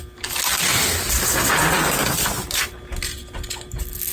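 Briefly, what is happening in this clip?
Backing paper being peeled off a peel-and-stick floor plank: a dense crackling of the adhesive letting go, in several pulls.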